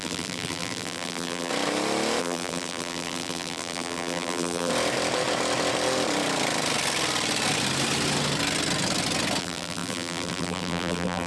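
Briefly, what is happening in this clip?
Demolition-derby pickup truck engines revving, rising and falling in pitch several times over a steady din of running engines.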